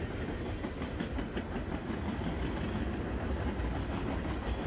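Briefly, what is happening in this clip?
Empty railroad flatcars of a freight train rolling past, the steel wheels clicking and rumbling steadily on the rails.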